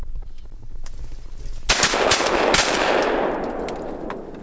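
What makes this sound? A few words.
shotgun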